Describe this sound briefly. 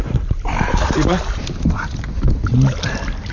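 Wind buffeting the microphone in an open boat as a fish is fought and netted. Scattered knocks and clicks of gear against the boat are heard.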